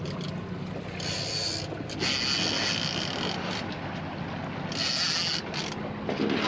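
Trolling reels' clickers buzzing in several spells of about a second as line is pulled off, the sign of striped bass striking the trolled lines. Under it runs the low, steady hum of the boat's motor at trolling speed.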